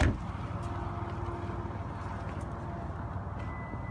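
A Lexus RX 350 door shutting with one loud thud about a quarter second in, followed by steady low background noise and a faint high tone near the end.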